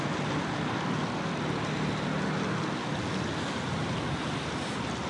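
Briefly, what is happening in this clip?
Traffic on a road bridge.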